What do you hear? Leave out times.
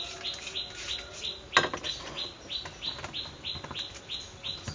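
Hands splashing and sloshing water in a plastic basin while washing food.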